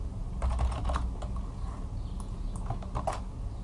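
Computer keyboard keys being typed in short, irregular bursts of clicks.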